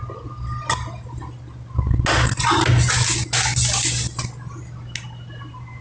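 Paper rustling as a notebook is handled, in two stretches of about a second each starting about one and a half seconds in, with a faint click about half a second in.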